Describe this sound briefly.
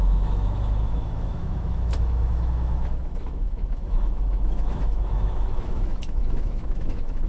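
Detroit DD15 inline-six diesel of a 2016 Freightliner Cascadia, heard from inside the cab, running steadily at low city speed with light cab rattles and creaks.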